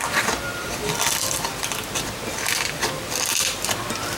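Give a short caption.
White fluffy slime squeezed and kneaded by hand, giving irregular soft crackles and pops.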